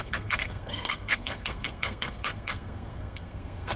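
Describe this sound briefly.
Sharp crackling clicks as paper and kindling are being lit for a campfire.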